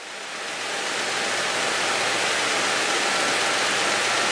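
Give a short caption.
Cabin noise of a small plane in flight: the engine and rushing airflow make a steady loud drone.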